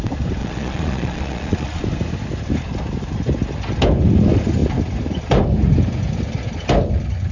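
Heavy excavator's diesel engine running with a steady low rumble, with three sharp bangs about a second and a half apart in the second half.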